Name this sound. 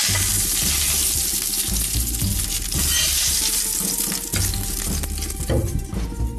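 frying fish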